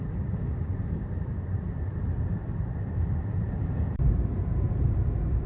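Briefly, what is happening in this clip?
Steady low rumble of a moving vehicle.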